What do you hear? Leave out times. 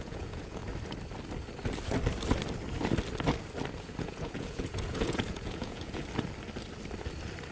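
Mountain bike rolling downhill on rocky forest singletrack: continuous tyre noise over dirt and stones.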